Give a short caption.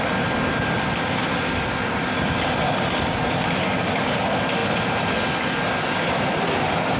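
Steady whirring machinery noise in an aircraft hangar.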